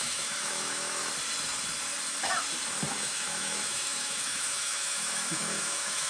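Cordless drill running steadily at speed, spinning a beater through thick batter in a plastic mixing bowl.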